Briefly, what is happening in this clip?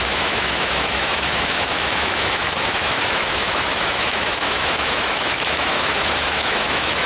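Steady medium rainfall: an even hiss of rain with many fine drop hits throughout, and a faint low rumble coming and going underneath.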